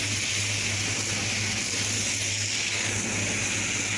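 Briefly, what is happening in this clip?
High-pressure water jet from a drain-jetting hose spraying hard onto wet paving, a steady hiss over the low, even drone of the jetting machine's engine running.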